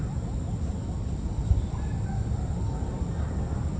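Outdoor ambience: a steady low rumble with a few faint, distant bird calls, and a single soft thump a little under two seconds in.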